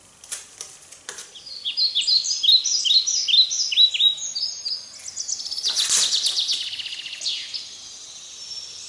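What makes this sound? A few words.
bird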